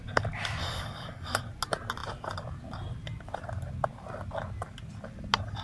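Scattered small clicks and taps with a brief rustle about half a second in, from parts and the camera being handled, over a low steady rumble.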